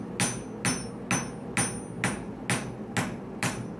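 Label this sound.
hammer and anvil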